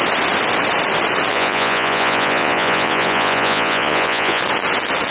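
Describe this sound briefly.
Steady, even hiss.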